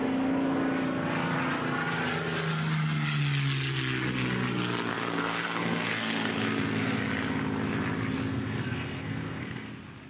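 Propeller aircraft engine running steadily, its note sliding down in pitch about three seconds in, as in a flypast, and easing off slightly near the end.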